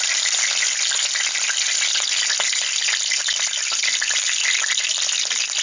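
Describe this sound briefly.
Curry leaves frying in hot coconut oil in a kadai for a tempering: a steady sizzling hiss dotted with many sharp crackles and pops.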